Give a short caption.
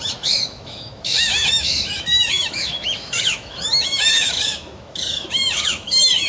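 Wild birds calling in a dense chorus: many short, sharp calls in quick runs.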